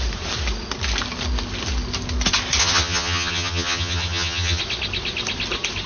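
Leaves and branches rustling with scattered sharp cracks as a man climbs down through a tree. About halfway through, a fast pulsing insect trill starts up and keeps going.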